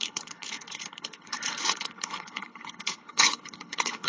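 Foil Yu-Gi-Oh booster pack wrapper crinkling as it is torn open by hand: an irregular run of crackles, thinner in the middle and louder near the end.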